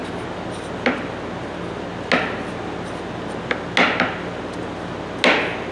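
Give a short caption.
Sharp metal clicks and clacks from a Winter No. 3 steel tap handle being turned and worked by hand, its freshly greased threads starting to bind. About eight clicks come at uneven intervals.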